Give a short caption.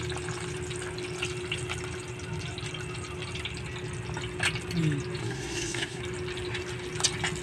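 Eggs frying in hot oil in a stainless steel wok: steady sizzling with scattered pops and crackles, a few sharp clicks of a metal fork against the pan, and a steady hum underneath.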